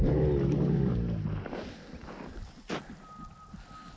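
Dromedary camel giving a low, drawn-out moaning call that fades out about two seconds in, followed by a single sharp click near three seconds.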